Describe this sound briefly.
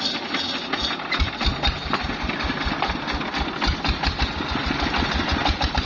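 Diesel-driven circular sawmill bench cutting waru logs.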